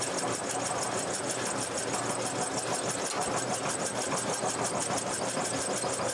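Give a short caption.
Gas clothes dryer starting up.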